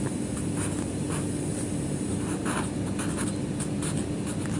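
Pen writing on paper: a run of short scratchy strokes, over a steady low hum.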